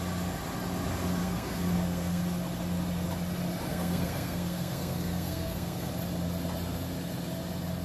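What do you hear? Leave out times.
Kubota DC-70 combine harvester's diesel engine running steadily as the machine works through soft, muddy ground, close to bogging down. The steady engine hum is mixed with the noise of its harvesting machinery.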